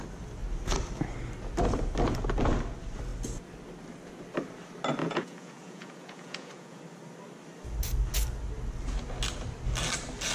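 Plastic radiator fan shroud and wiring connectors being pried and unclipped by hand: a run of sharp clicks and knocks with scraping and rubbing between them as the cooling fans are taken off. The pace is irregular, with a quieter stretch in the middle.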